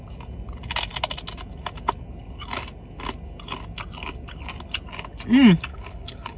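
Close-up crunching and chewing of a crispy taco: a run of sharp, crackly crunches from the fried shell as it is bitten and chewed, then a hummed 'mmm' about five and a half seconds in.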